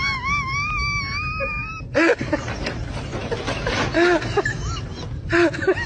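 A man's vocal strain under a heavy overhead dumbbell press: a high, wavering wail for about two seconds, then a run of short strained cries and yells.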